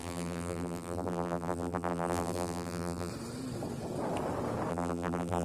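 Motor vehicle engine running steadily at road speed, with wind rushing over the microphone as it rides along.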